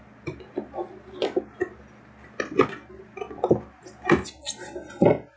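Cardboard tablet packaging being handled: a string of irregular knocks, taps and scrapes as the boxes are moved and turned over, the loudest knocks near the end.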